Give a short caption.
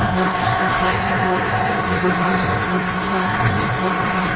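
Electric motor and propeller of a small FPV radio-controlled plane running steadily at high throttle, heard from the onboard camera over rushing air.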